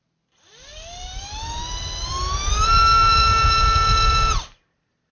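Hyperlite V3 2206 2300kv brushless FPV race motor spinning a RaceKraft 5045 tri-blade propeller on a thrust stand. Its whine rises in pitch as it spools up to full throttle, holds steady for about a second and a half, then cuts off suddenly.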